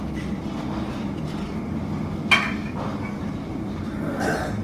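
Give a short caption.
Steady low hum of airport ramp background noise.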